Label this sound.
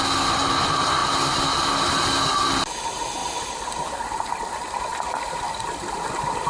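underwater water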